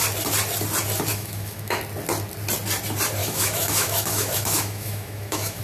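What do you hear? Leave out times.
A flat metal spatula is stirring and scraping around a metal kadai of melting, foaming butter, the first stage of cooking it down to ghee. It makes a run of quick scrapes and light knocks.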